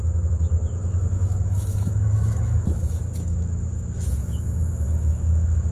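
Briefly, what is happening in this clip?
Wind buffeting the phone's microphone.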